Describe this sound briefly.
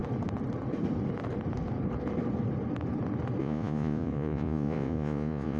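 Electric commuter train running at speed, heard from inside the carriage: a steady rumble of wheels on rail with scattered light clicks and rattles.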